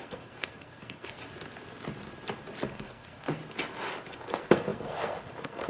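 Plastic and cardboard packaging being handled: scattered crinkling, rustling and light clicks. It grows busier in the second half, with a sharp click about three quarters of the way through.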